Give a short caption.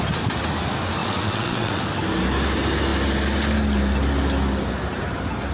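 Busy city-street traffic at an intersection.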